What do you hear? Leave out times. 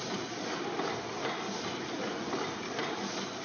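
Snow 600 HP four-stroke gas pipeline compressor engine running steadily, with the even, rhythmic clatter of its piston rods, crossheads and valve gear.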